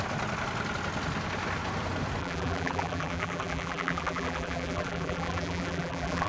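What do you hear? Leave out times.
Vintage diesel tractor engines running at low speed as the tractors drive slowly past close by, with an even, rapid engine beat.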